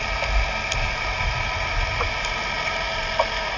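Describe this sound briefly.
Boat motor and propeller heard underwater.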